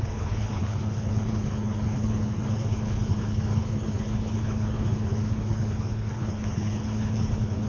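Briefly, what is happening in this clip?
Vehicle engines idling in slow traffic: a steady low engine hum over road-traffic noise, unchanging throughout.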